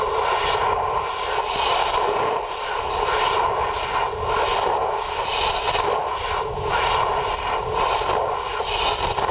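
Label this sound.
rocket vibration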